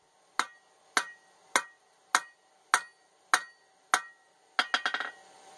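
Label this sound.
hammer on anvil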